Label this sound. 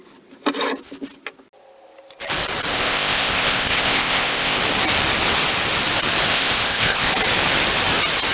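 wood lathe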